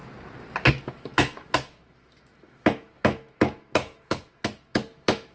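Repeated hammering on a hard surface: a few uneven knocks, then a steady run of sharp strikes about three a second.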